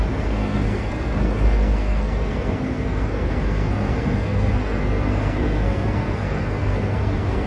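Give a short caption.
Freight train of autorack cars rolling steadily past: a continuous rumble of steel wheels on the rails, heaviest in the low end.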